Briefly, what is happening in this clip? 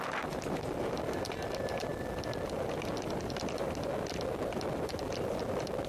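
Mountain bike ridden fast down a dirt singletrack, heard from a camera riding on the bike or rider: a steady rush of tyre and wind noise, with frequent clicks and rattles as the bike jolts over rocks and roots.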